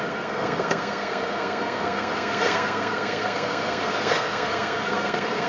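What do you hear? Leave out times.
Car cabin noise while driving: steady road and tyre noise with a steady hum.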